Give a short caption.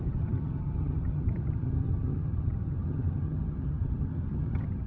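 Rolls-Royce Trent XWB turbofan engines of an Airbus A350-900 spooling up to take-off thrust, heard from inside the cabin.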